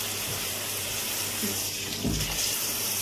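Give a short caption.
Water spraying from a handheld shower head onto a dog and the bathtub, a steady hiss.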